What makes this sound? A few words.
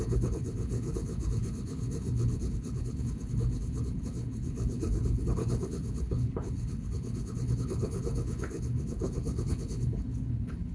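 pencil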